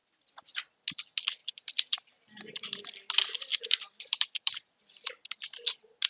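Computer keyboard being typed on, a quick irregular run of key clicks that starts about half a second in.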